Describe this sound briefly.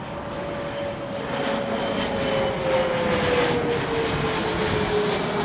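Bombardier CRJ regional jet's twin rear-mounted GE CF34 turbofans on final approach, passing low overhead.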